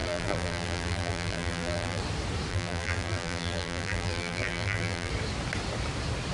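Knife and fork clicking and scraping on a metal camping plate while cutting food: scattered light clinks, with one sharper clink about three quarters of the way through.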